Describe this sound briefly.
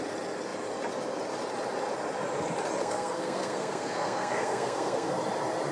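Hurricane Odile's wind heard from inside a boat's cabin.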